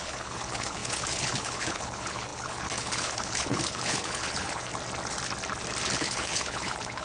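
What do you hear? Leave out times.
A spoon stirring thick egusi soup in a metal pot: wet sloshing with scattered knocks of the spoon against the pot.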